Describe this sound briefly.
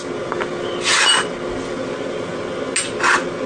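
Steel wire being bent around the pin of a homemade hand-lever bending jig on a steel plate: scattered light metal clicks and clinks.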